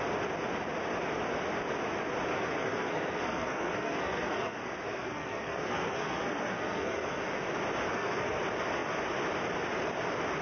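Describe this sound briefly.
Niagara Falls thundering over its brink: a steady, unbroken roar of falling water that swells and eases slightly in loudness.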